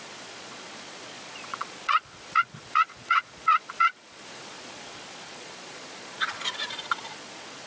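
Wild turkey tom gobbling loudly, a rapid rattling gobble of about six pulses lasting about two seconds. A shorter, fainter call follows a couple of seconds later.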